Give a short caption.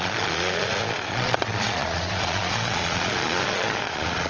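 V8 engines of full-size demolition derby cars revving up and falling back over and over, over a steady low engine rumble, with a few sharp metal crashes as the cars collide.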